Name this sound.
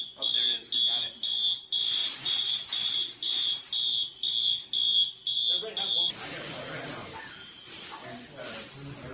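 smoke alarm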